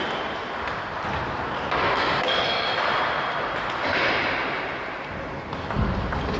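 Table tennis balls clicking off bats and tables, several rallies going on at once. Single clicks come at first, then quicker runs of clicks from about three and a half seconds in, when a rally starts at the nearest table.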